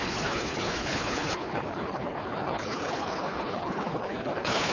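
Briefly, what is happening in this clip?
Wind rushing over the microphone as a loud, steady roar.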